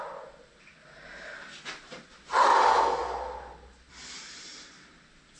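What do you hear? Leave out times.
A man breathing hard after leg-swing exercise.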